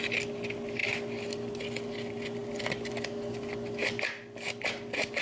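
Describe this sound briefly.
Hands handling a cardboard replica pistol: scratchy rustling of the cardboard with scattered sharp taps and clicks, about half a dozen of them louder, over a steady hum.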